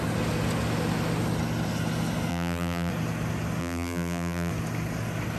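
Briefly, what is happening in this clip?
John Deere 9860 STS combine running steadily while harvesting soybeans: a constant diesel engine hum under the wide noise of the threshing machinery.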